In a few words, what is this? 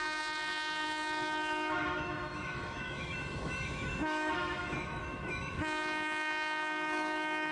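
train horn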